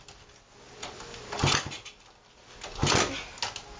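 A 1975 Honda CB125S single-cylinder engine being kicked over. It fires in short, loud bursts but won't keep running: two bursts about a second and a half apart, the second followed by a smaller one.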